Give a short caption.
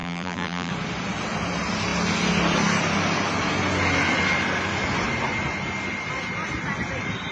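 Motor traffic.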